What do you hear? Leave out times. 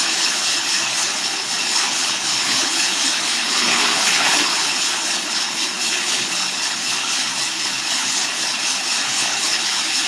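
Coffee-Tech FZ-94 lab drum coffee roaster running mid-roast.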